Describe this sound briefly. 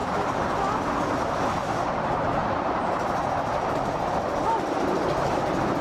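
Ride-on miniature steam train running along its track: a steady clatter of the cars' wheels on the rails.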